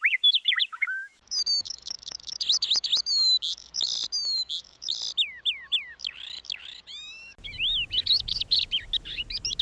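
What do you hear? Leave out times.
Songbirds singing in several joined recordings: rapid runs of high chirps and sweeping whistled notes, with short breaks between the runs.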